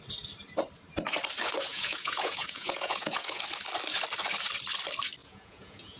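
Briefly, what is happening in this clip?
Water splashing and sloshing as powdery sand is crumbled and mixed into it by hand, in long noisy stretches broken by a few quieter pauses.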